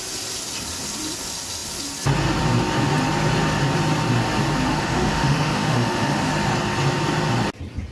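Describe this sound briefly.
Tormach CNC mill's spindle running as a roughing end mill cuts pockets in aluminium stock under high-flow flood coolant: a steady whine with several fixed tones over the hiss and splash of coolant.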